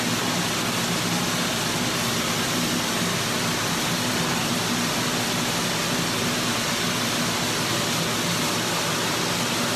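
Salmon pieces frying in oil in a pan on a gas hob, a steady sizzle over a low steady hum.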